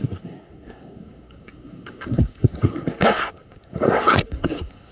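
Handling and rummaging noise close to the microphone: a few soft knocks a little under halfway through, then two loud rasping rustles, the second the loudest.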